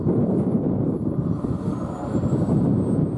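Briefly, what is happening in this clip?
Radio-controlled model jet's turbine running as it taxis, with a steady rushing exhaust noise.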